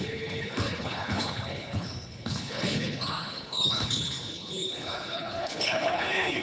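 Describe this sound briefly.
A basketball being dribbled on a hardwood gym floor, bouncing repeatedly among scattered knocks from play on the court.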